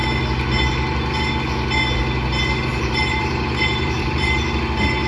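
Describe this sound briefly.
Diesel locomotive engine running steadily.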